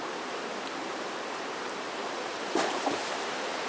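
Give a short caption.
Steady rush of a mountain stream, a broad even hiss of running water.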